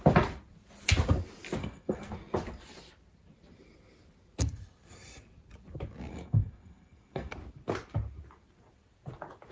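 Irregular bumps, knocks and rustling from a hand-held phone being moved about and rubbing against a shirt, with a sharp click about four and a half seconds in.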